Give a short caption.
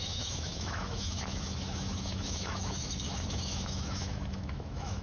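Trellis twine pulled and scraped through dry, dead plant stalks and off a metal T-post: a series of rasping, rustling strokes over a steady low hum.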